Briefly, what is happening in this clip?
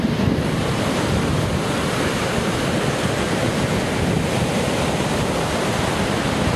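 Rough storm surf breaking and washing up a sandy beach in a steady, loud rush, with wind noise on the microphone.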